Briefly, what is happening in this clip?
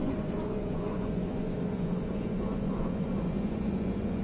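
IVECO Crossway LE bus heard from on board: its Cursor 9 engine drones steadily over road rumble, and the engine note glides up and down in pitch a few times as the bus speeds up and slows.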